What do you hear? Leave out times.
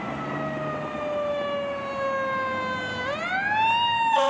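Fire truck siren wailing.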